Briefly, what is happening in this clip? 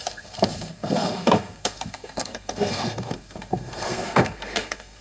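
Wooden sideboard drawers being pulled open, rummaged in and pushed shut: a run of clunks, knocks and rattles.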